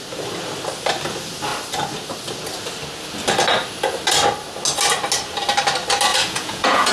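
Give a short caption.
Clatter of a sewing machine's plastic cover and small parts being handled and set down on a tabletop.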